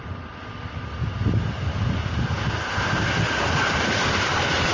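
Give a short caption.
Freight train of grain hopper wagons passing close at speed.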